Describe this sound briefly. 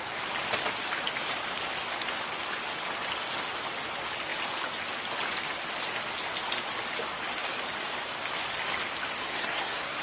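Steady rain falling: an even, high hiss of many drops with fine individual drop ticks, keeping the same level throughout.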